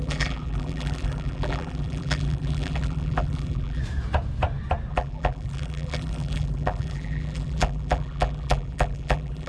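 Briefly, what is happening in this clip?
Meat cleaver chopping roast meat on a thick round wooden chopping block: quick runs of sharp knocks with short pauses between them, over a steady low background rumble.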